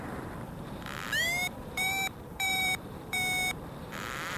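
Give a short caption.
Wind rushing over the microphone in paraglider flight.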